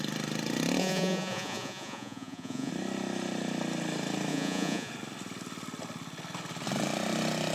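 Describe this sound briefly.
Quad bike (ATV) engine idling.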